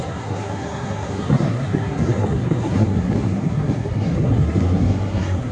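Wind buffeting the microphone over the low rumble of a 4x4's engine climbing a sand hill, growing louder about one and a half seconds in.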